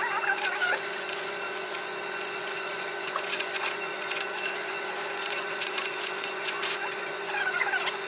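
Clear cellophane wrap crinkling and rustling as it is gathered and tied around a gift stand, over a steady low hum. A few short warbling bird calls come just after the start and again near the end.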